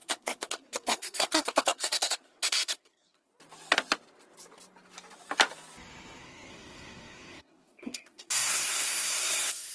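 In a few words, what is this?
circular saw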